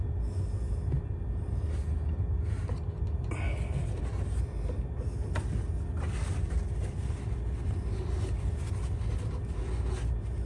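Motor oil pouring steadily from a plastic jug into a funnel in the engine's oil filler, faint, with a few light taps and rubs of the jug.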